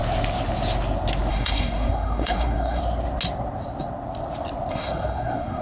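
Sharp clicks and small cracks of sticks of wood being cut and worked by hand: three louder ones in the first half, then a few softer taps.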